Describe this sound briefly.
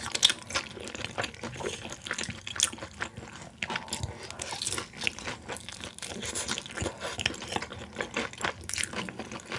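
Close-miked chewing of soft boneless fried chicken by two people: a continuous run of small, sharp mouth clicks and smacks.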